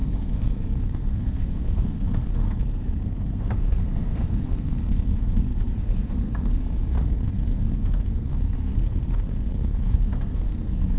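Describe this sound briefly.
Steady low cabin rumble of an Airbus A340-600 on approach, heard from inside at a window seat: the noise of its four Rolls-Royce Trent 500 engines and the airflow, with a few faint ticks.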